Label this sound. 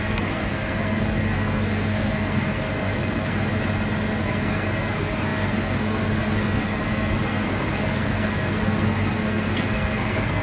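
machine hum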